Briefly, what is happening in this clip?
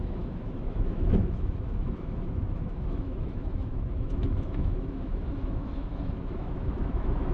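Street traffic noise with a steady low rumble.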